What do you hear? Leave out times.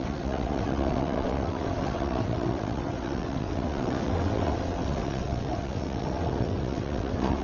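Tunnel boring machine's cutterhead grinding through the rock face at breakthrough: a steady, loud, low mechanical noise.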